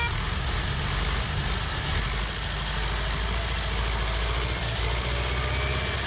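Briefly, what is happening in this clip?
T-40AM tractor's air-cooled diesel engine running steadily as it pulls a potato hiller along the rows, growing gradually quieter as the tractor moves away.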